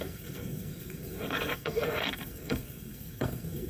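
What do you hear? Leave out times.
Sharp plastic-and-metal knocks and clicks as a Porsche 996 Turbo's rear spoiler wing is set down onto its mounting rams and seated.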